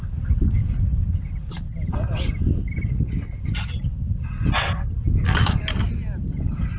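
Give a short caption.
Outdoor field recording of hikers on a gravel trail.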